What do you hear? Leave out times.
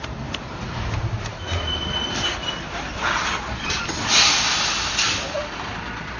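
Rubbish truck's diesel engine running steadily.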